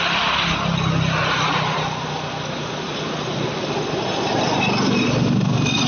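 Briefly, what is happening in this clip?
A motor vehicle passes on the road.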